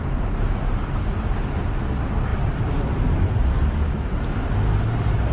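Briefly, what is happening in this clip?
Car driving on wet roads in the rain.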